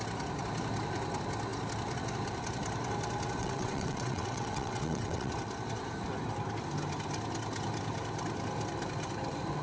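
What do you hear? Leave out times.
Engine of a large vintage steel-wheeled tractor running steadily at a standstill.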